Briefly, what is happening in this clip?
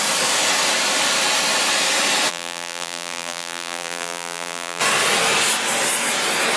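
Brazing torch flame hissing steadily as bronze filler rod is melted onto the workpiece.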